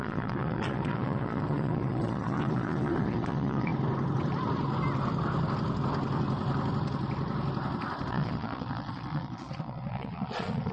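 An engine running steadily with a low hum, growing quieter from about seven and a half seconds in, with a few faint clicks over it.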